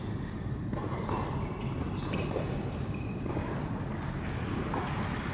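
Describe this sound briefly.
Tennis rally on an indoor hard court.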